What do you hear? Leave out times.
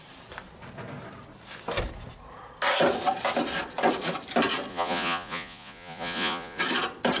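A hand tool scraping and rasping against rusted sheet steel in quick, irregular strokes, digging packed dirt and rust scale out of a truck cab's rotted floor cavity.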